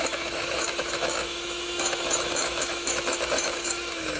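Hand-held electric mixer running steadily, its beaters whipping egg yolks in a glass bowl with a fast clicking rattle. This is the preliminary beating that thickens the yolks for mayonnaise. About four seconds in it is switched off, and the motor's hum falls in pitch as it winds down.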